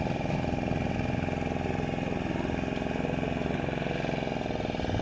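Small engine of a wooden fishing boat running steadily, faint, with an even pulsing chug.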